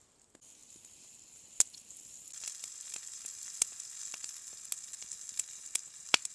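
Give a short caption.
Food frying and sizzling over a campfire, with sharp pops and crackles throughout.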